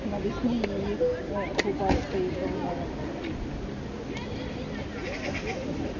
вулиця Гонти, Вінниця, Вінницька область, Україна - Alley12,7sound3thecenterofthebeach
Ukraine / Vinnytsia / project Alley 12,7 / sound #3 / the center of the beach